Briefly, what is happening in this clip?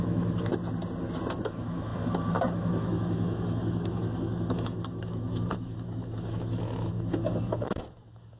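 Dodge Ram pickup engine idling steadily.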